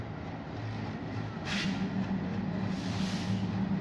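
WDG3A diesel-electric locomotive's ALCO 251 V16 engine running as it hauls a freight train past, a steady low hum that grows louder about one and a half seconds in. Two short hisses come over it, the second longer.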